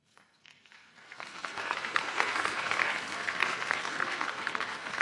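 Large seated audience applauding. The clapping swells over the first second or two, holds loud, and begins to fade near the end.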